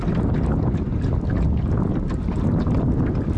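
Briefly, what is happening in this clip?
Wind buffeting the microphone: a loud, steady rumble with frequent short crackles.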